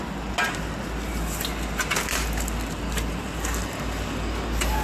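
A few sharp clicks and knocks over a steady low rumble on the microphone. The loudest click comes about half a second in, a quick cluster follows about two seconds in, and one more comes near the end.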